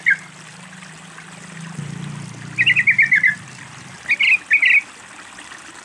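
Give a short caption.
Yellow-vented bulbul (trucukan) singing.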